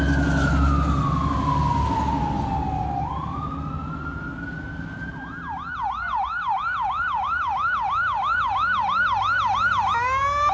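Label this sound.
siren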